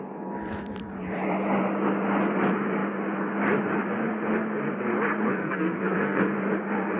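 AM radio reception: the faint two-tone EAS attention signal ends about a second in, after a couple of clicks. Crackling static with a steady low hum then grows louder and carries on.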